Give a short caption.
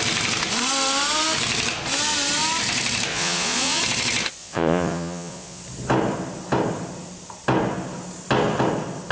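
Pneumatic impact wrench hammering lug nuts onto a semi truck wheel, in long runs, its motor pitch rising and falling between nuts.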